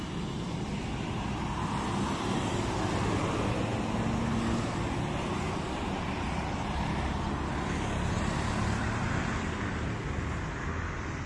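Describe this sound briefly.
Street traffic.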